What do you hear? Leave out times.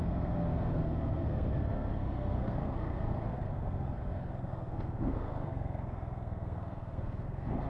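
Dirt bike engine running as the bike is ridden.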